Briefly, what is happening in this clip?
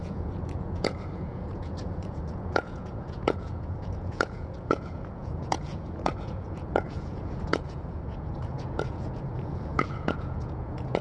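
Pickleball rally.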